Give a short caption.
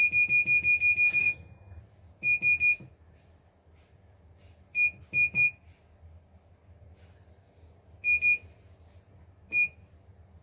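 Key beeps from the control panel of a CNY portable embroidery machine as its buttons are pressed.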